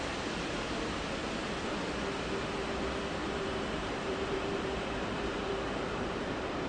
Frankfurt (Main) Hauptbahnhof, Gleiszugang - Gleizugang
This recording, second in the series of recordings during the 'Corona Crisis', starts with a coughing that became a new meaning. The microphone walks into the great hall and rests close to the platform 8. Again there is rather nothing audible which is at that spot remarkable. It is friday at noon, normally the hall is full of people that are hurrying from one platform to another. Here sometimes you hear people running, but not very many...